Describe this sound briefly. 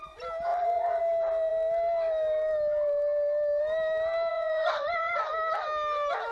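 A female wolf howling.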